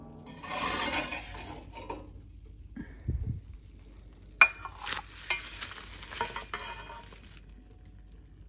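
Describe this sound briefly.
A stainless steel scoop clinks against the stove's metal grill and scrapes as roasted garlic bulbs are scooped off the hot grill, with sizzling.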